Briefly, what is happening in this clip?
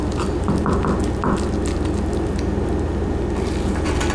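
Wooden spatula scooping soft chicken-and-rice casserole from a cast-iron pan into a ceramic bowl: quiet scraping and squishing of the food.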